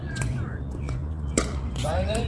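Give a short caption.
Pickleball paddles striking a hard plastic pickleball: sharp pops scattered through.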